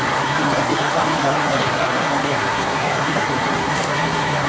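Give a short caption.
Fire engine's diesel engine idling with a steady low hum.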